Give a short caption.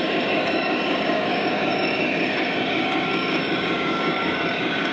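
O gauge model diesel locomotives running past, their onboard diesel engine sounds droning over the rolling of wheels on the track.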